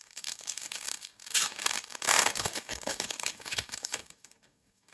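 Foil trading-card pack being torn open and its wrapper crinkled: a dense crackling that is loudest about two seconds in and dies away after about four seconds.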